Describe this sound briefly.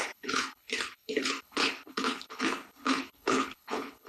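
Lumps of white edible chalk being chewed close to the microphone.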